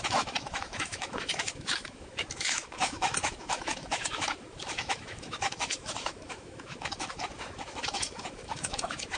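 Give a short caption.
Close-miked mukbang eating sounds: a person chewing and slurping spicy stir-fried noodles, with a dense run of wet mouth clicks and smacks throughout.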